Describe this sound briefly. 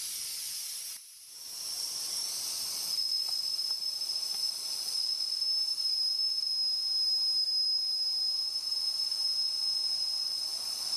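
Steam whistle on a Wilesco D11 model steam engine's boiler blowing: a steady, high-pitched whistle over a hiss of escaping steam.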